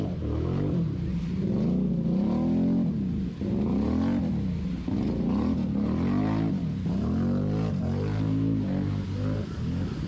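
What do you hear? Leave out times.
ATV engine being ridden hard.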